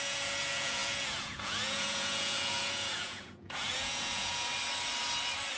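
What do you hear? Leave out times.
Small-bar chainsaw cutting into a wooden carving block with short up-and-down cuts.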